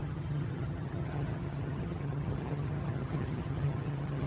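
Steady street traffic noise, a continuous low rumble with no single vehicle standing out.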